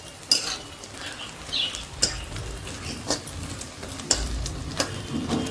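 Gima-shak (leafy green) fritters sizzling in hot oil in a stainless steel wok, with repeated sharp clicks and scrapes of a metal utensil against the pan.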